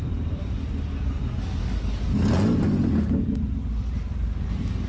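Cars rolling slowly past with a steady low engine rumble. About two and a half seconds in, one engine revs up as a car pulls past close by, then settles back under a second later.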